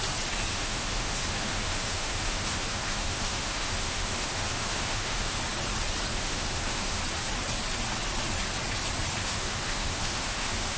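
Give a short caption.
Steady rain falling, an even hiss of many drops that keeps up without a break.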